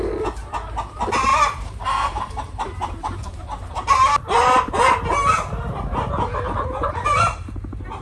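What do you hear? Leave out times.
Chickens clucking: a steady run of short, pitched clucks.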